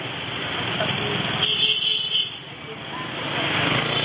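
Motorbike and scooter traffic passing close by on a busy street, small engines running. A brief high-pitched tone sounds about two seconds in, and another bike's engine grows louder near the end.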